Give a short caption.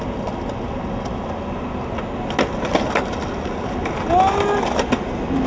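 Skateboard wheels rolling on concrete.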